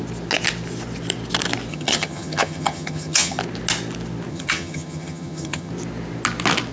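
Sharp plastic clicks and taps as the battery and back cover of an Alcatel OT510 flip phone are handled and pressed into place, about a dozen separate clicks spread over several seconds. Near the end comes a quicker run of crinkly clicks as a plastic bag is rustled, over a steady low hum.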